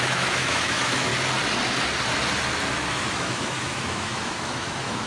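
Model railway Piko Vectron electric locomotive and its mixed freight train running past: a steady hiss of wheels on the rails with a low motor hum, fading as the train draws away.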